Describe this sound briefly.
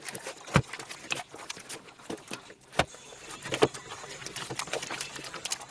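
Plastic binder sleeves crinkling and rustling as photocard pages are turned by hand, with a few sharper clicks and taps among them.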